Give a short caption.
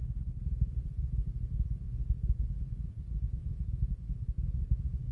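A low, steady rumble with nothing higher above it.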